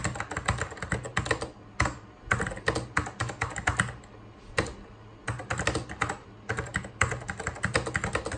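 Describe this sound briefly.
Continuous fast typing on a mechanical Apple keyboard: dense runs of clacking keystrokes.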